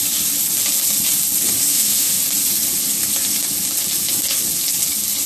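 Chopped onion, garlic and ginger sizzling in butter in a nonstick pan as a spatula stirs them, a steady hiss with scattered small crackles and taps.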